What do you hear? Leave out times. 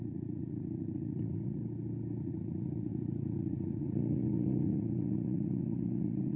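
Motorcycle engine running under way, heard from the rider's seat; its note rises steadily as the bike gathers speed.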